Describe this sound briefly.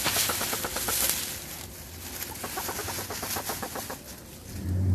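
A hen clucking softly while dry oak leaves rustle and crackle under her as she shifts and pecks in a leaf-filled box.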